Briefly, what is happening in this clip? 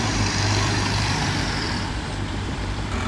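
Heavy diesel engine of earthmoving machinery running under load, its speed stepping up and down several times.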